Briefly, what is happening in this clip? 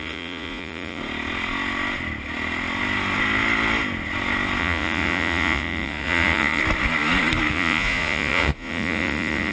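Motocross bike's engine heard on board while riding a dirt track.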